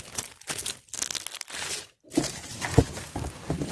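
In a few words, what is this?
handling noise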